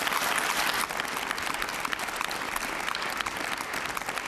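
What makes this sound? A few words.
audience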